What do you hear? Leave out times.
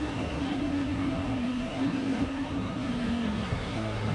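Lola T292 sports-racing car's engine heard from the cockpit at racing speed.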